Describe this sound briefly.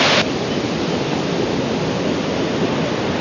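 Steady rushing of water pouring over the wide, low rock ledge of Shoal Creek's Grand Falls.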